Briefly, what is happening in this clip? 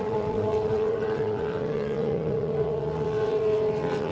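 Methanol-burning V8 engine of a jet sprint boat held at high revs through a lap, its pitch wavering a little as the boat works through the turns.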